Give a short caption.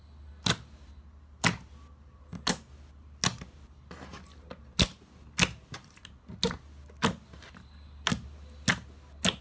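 Clear slime being pressed and folded by hand.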